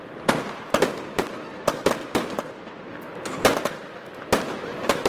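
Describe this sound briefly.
Hydra series firework cakes firing a rapid barrage.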